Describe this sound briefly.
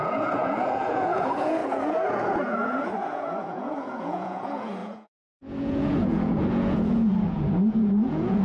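Two drift cars sliding in tandem, their engines revving up and down under tyre squeal.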